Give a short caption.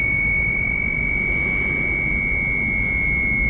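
A steady, high-pitched pure tone held without a break, over a faint low rumble.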